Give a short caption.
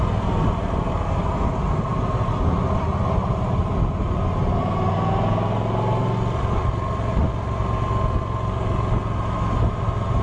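Motorcycle engine running at road speed, heard from the rider's seat, with wind noise over it; its pitch rises and falls a few times as the bike speeds up and slows through the bends.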